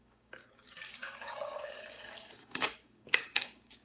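Water poured from a bottle into a clear plastic shaker cup for about two seconds, followed by a knock and two sharp clicks.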